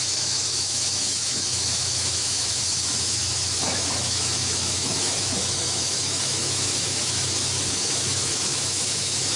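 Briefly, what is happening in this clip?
Hose-fed spray gun hissing steadily as it sprays onto a large steel pipe, with a steady low hum underneath.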